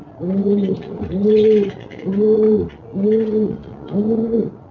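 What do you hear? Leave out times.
A dove cooing.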